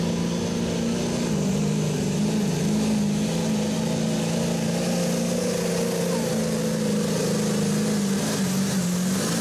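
Chevrolet Silverado 2500HD's Duramax 6.6-litre V8 turbo-diesel at full throttle under heavy load, pulling a weight-transfer sled. It holds steady, loud revs with a few brief dips.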